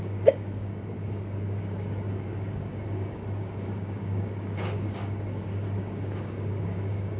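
Steady low background hum, with one short, sharp sound a little under half a second in and a few faint small clicks around the middle.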